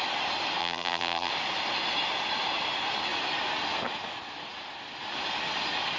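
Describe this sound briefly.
Freight train of loaded BTPN petrol tank wagons rolling past, its steel wheels making a loud, steady running noise on the rails.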